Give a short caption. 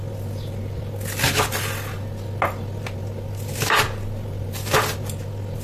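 Chef's knife chopping vegetable stalks on a wooden cutting board.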